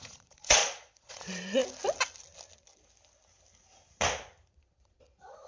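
Bubble wrap squeezed in a hand, bubbles popping with two sharp pops about three and a half seconds apart.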